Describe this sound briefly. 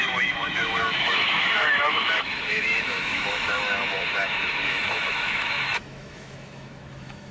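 Railroad radio scanner chatter.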